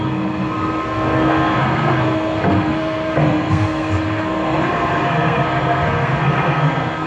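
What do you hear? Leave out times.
Mazak CNC lathe turning a steel crankshaft: the spindle runs with a steady hum and whine, and a higher-pitched cutting sound from the tool comes and goes.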